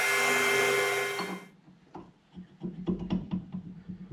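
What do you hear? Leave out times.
Metal lathe boring out a metal bush with a boring bar to a fraction over 22 mm.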